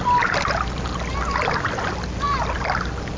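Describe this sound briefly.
Shallow seawater splashing and sloshing as someone wades and moves rocks by hand, with small water-drop plinks, over a steady low hum.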